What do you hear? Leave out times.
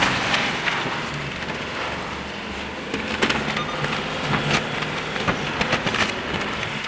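Oxy-acetylene cutting torch hissing as it cuts through a steel water-tower column.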